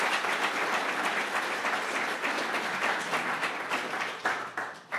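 Audience applauding, thinning out near the end with a few last claps before stopping.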